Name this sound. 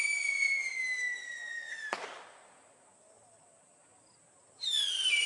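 fireworks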